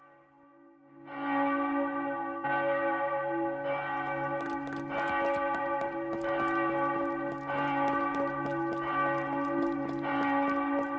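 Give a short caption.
Church bell ringing, struck over and over with a steady ringing tone between strikes.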